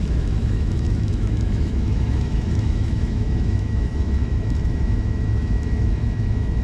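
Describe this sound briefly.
Boeing 737-800's CFM56 jet engines heard from inside the cabin over a loud, steady low rumble.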